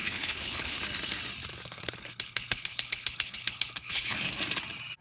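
Battery-powered plastic TrackMaster toy train running along plastic track: a steady motor whir, with a run of rapid, regular clicking, about eight clicks a second, for a second and a half in the middle. The sound drops out briefly near the end.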